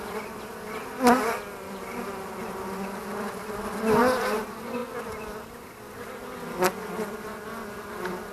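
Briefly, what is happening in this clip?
Honeybee foragers buzzing at the hive entrance as they fly in and out: a steady hum that swells loudly whenever a bee passes close by, with a few sharp ticks.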